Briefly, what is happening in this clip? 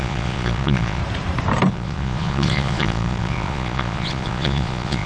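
A C-clamp being set and tightened by hand on a canoe's side: scattered clicks and knocks of the clamp's metal parts.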